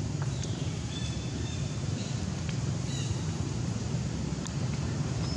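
Outdoor background: a steady low rumble with faint, short high chirps of birds several times and a few light ticks.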